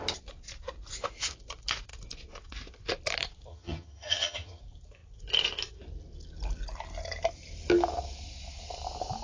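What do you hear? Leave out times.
Close-up eating sounds of boiled pork being chewed: many wet clicks and smacks over a steady background hum.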